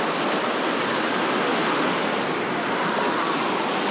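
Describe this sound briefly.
Small waves breaking and washing up a sandy shore, a steady surf wash that swells and eases a little, with faint voices of people on the beach now and then.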